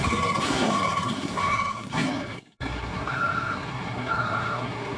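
Truck reversing alarm beeping steadily over a running diesel truck engine. About two seconds in there is a short cut to silence, after which the beeps are higher-pitched and slower, about one a second. A brief wavering tone sounds near the end.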